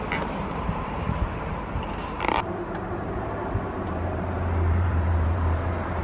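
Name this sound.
cat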